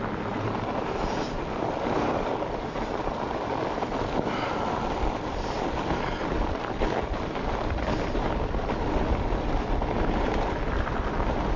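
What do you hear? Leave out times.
Steady rumbling noise from riding a fat bike over a snowy trail: wind on the microphone and the fat tyres rolling, with a few light knocks.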